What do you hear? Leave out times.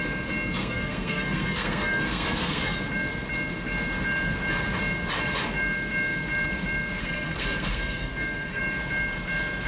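Double-stacked container wagons of a long freight train rolling past: a steady low rumble with irregular sharp clacks from the wheels on the rails, and a steady high whine held throughout.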